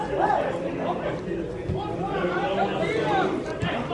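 Several people talking at once, a babble of overlapping voices. Two sharp knocks come through it, about two seconds apart.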